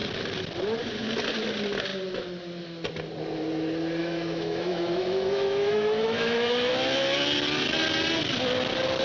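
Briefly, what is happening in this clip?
Ford Cosworth DFV V8 of a Tyrrell P34 Formula One car heard on board at racing speed.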